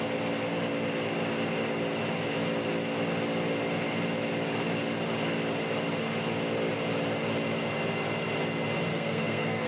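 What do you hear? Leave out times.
Motor of a flat-bottom aluminium boat running steadily under way, a loud even drone that does not change pitch, with a rushing hiss over it.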